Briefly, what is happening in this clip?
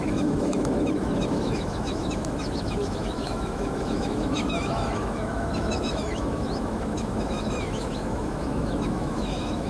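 Birds chirping over the faint, steady drone of an approaching ALCO diesel locomotive.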